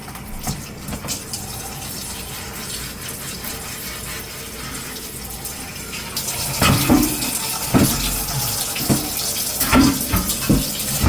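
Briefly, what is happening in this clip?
Kitchen tap running into a sink, with repeated knocks and clatters of things being handled under the water.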